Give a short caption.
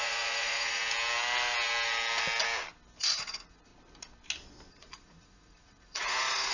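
Small battery-powered motor in a Minolta VHS-C cassette adapter whirring with a steady whine as it winds the tape into the cassette shell.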